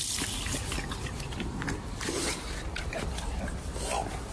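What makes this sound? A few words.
garden hose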